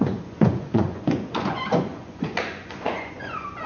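Footsteps, about two or three a second, as someone walks to a door, with a creak that falls in pitch near the end.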